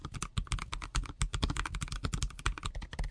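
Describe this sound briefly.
Typing on a GAS67 mechanical keyboard with PBT keycaps.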